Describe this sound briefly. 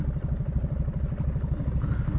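A small boat's outboard motor running steadily, a low even pulsing hum.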